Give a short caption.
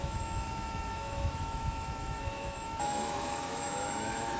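Helicopter's auxiliary power unit (APU) starting.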